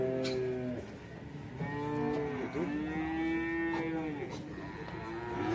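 Calves mooing in a pen: four long calls, some overlapping at different pitches as more than one animal calls.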